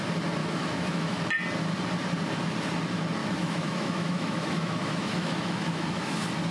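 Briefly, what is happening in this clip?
Kitchen noise in a grilled-fish restaurant: a steady low mechanical hum over a constant hiss.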